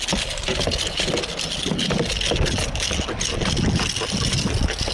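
Irregular knocks and taps as a small giant trevally flaps and is handled against a boat's hatch lid while being unhooked, over wind on the microphone.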